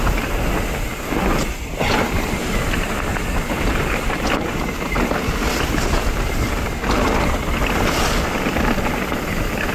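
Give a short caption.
Wind buffeting the microphone while a mountain bike rolls along a dirt singletrack, with tyre noise over dirt and leaves and a few short knocks and rattles from the bike over bumps.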